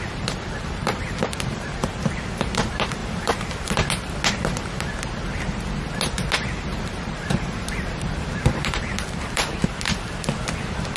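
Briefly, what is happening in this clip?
Log fire in a metal fire pit crackling.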